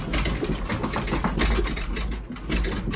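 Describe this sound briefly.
A room shaking in an earthquake: a dense, continuous rattling and clicking of the building and furnishings over a low rumble.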